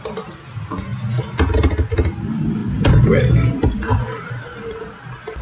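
Computer keyboard typing: a few scattered keystrokes and clicks, with the sharpest about one and a half and two and a half seconds in.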